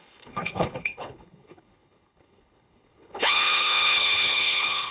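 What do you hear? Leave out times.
Plastic clicks and knocks from a toy ride-on fire truck being put together.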